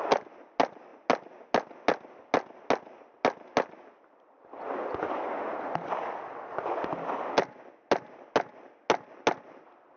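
Rifle shots from an AR-15 carbine in .300 Blackout firing 150-grain rounds: a quick string of about nine shots roughly half a second apart, a pause filled with rustling noise while moving between positions, then about five more shots at the same pace.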